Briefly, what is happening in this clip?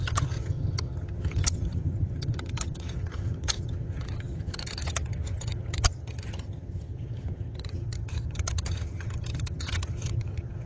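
Garden hose spray nozzle watering soil: a faint hiss of spray under a steady low rumble.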